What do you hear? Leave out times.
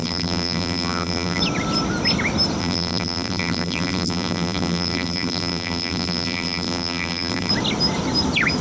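Birds chirping and calling beside a river over a steady low background noise.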